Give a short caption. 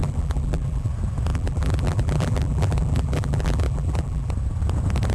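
Wind rushing over the microphone of a camera mounted on a tandem hang glider's wing in flight: a loud, steady low rumble with rapid buffeting.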